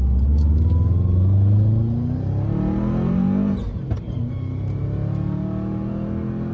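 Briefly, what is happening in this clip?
Turbocharged EJ20X 2.0-litre flat-four in a 2011 Subaru WRX hatchback, heard from inside the cabin, making a hard pull during a tuning run.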